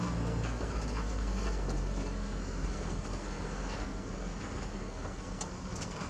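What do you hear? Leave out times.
Mitsubishi Fuso Canter truck's diesel engine and road noise heard from inside the cab while driving, the low engine drone shifting up and down several times as the truck changes speed.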